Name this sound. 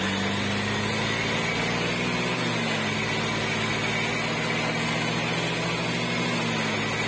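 scooter engine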